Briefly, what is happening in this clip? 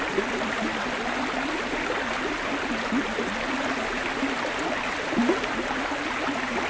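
Shallow, rocky forest creek running over stones: a steady babbling rush of water.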